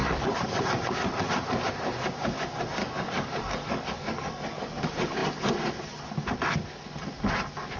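Footsteps and rustling handling noise from a handheld camera carried while walking, a dense run of short clicks and knocks. In the second half, heavier thumps come about once a second as the walking moves onto carpeted stairs.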